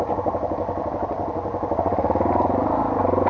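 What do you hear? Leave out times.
Off-road motorcycle engine running at low speed on a dirt trail, revving up and easing off several times, with scattered clicks and clatter from the bike over the rough ground.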